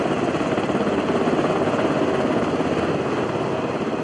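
F-35B Lightning II jet in a slow, near-hover landing approach: loud, steady jet noise with a rapid crackle, easing slightly near the end.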